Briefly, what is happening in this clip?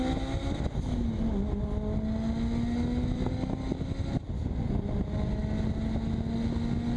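Mitsubishi Lancer Evolution IV's turbocharged four-cylinder engine heard from inside the cabin, accelerating through the gears. Its pitch climbs in long sweeps broken by shifts.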